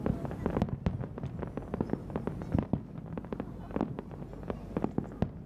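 Aerial firework shells bursting in rapid succession: an irregular volley of sharp bangs, several a second.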